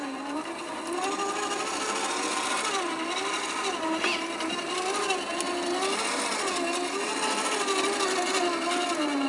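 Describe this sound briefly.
Electric motor and geared drivetrain of a 1/10-scale RC4WD Trail Finder 2 crawler whining as it climbs over rock, the pitch rising and falling with the throttle.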